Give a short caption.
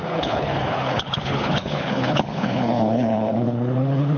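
Ford Focus WRC rally car's turbocharged four-cylinder engine revving hard on a rally stage, its pitch climbing and dropping again and again through gear changes, braking and acceleration.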